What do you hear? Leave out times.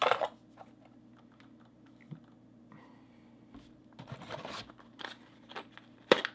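Brass padlocks being unwrapped and handled: packaging crinkling and tearing in several bursts, with sharp metallic clicks and clinks as the locks and keys are handled.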